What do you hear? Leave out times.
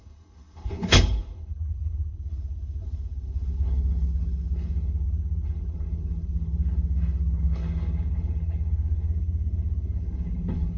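Car of a 1979 ZREMB two-speed traction elevator setting off and travelling.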